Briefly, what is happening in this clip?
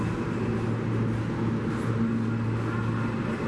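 Steady low rumble and hum of a New York City subway station.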